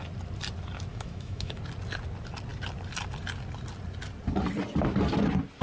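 A goat crunching and chewing a crisp snack fed from a hand, heard as a run of short crisp crunches. Near the end come a few louder pitched, voice-like sounds.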